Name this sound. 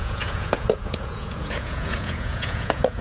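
knock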